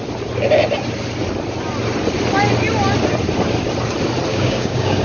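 Water taxi under way: its engine running with a steady low hum under wind buffeting the microphone and water rushing past the hull.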